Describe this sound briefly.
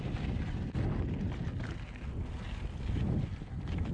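Wind buffeting the microphone over the rumble of a mountain bike's tyres on a dirt trail, with scattered clicks and rattles from the bike.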